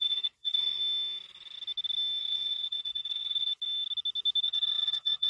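Garrett handheld pinpointer sounding a high beeping tone chopped into rapid pulses, with a short break about half a second in and choppier pulsing near the end. The tone signals metal close to the probe's tip.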